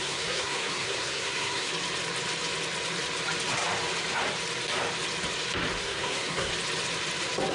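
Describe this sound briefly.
Lamb meat sizzling steadily as it fries with onions in hot oil in a stainless steel pot, with a few sharp clinks and knocks scattered through.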